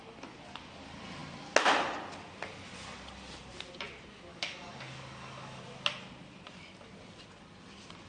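Hand-tool and part clicks and knocks as hands work in a motorcycle's battery compartment, with a louder clatter about two seconds in and single sharp clicks after it.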